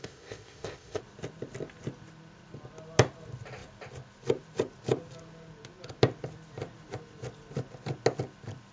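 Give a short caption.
Irregular small clicks, taps and light scrapes of fingers and a small screwdriver working on the opened metal frame of a Samsung Galaxy S6 Edge, as screws are undone and parts are pried loose. The clicks are short and sharp and scattered throughout.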